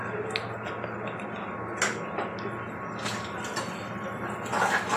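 Thick masala gravy in a steel pan on a gas stove, simmering with small scattered pops and bubbles as it comes to the boil. Near the end a steel spoon stirs through it, scraping against the pan.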